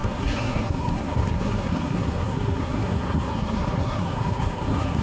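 Boat's outboard motor running steadily at low trolling speed, with an even, unchanging drone.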